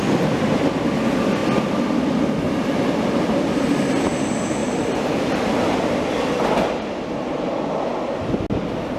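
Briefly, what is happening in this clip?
Double-deck RER A commuter train pulling out of an underground station. Its traction motors whine, rising in pitch as it accelerates, over a growing rumble and clatter of wheels.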